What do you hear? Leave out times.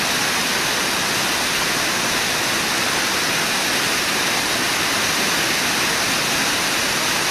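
Brooks River water rushing steadily, an even, unbroken roar.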